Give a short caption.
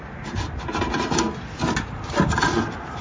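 Wood chips rattling and a wood-chip loader tray scraping as it is slid into the side slot of an electric smoker and its handle is worked, with several sharp knocks and clicks among the scraping.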